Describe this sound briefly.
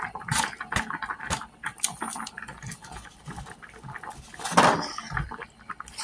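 Sliced ham being scraped off a pan into a pot of boiling soup with a metal utensil: irregular clinks and scrapes of metal on cookware, with splashing of the broth.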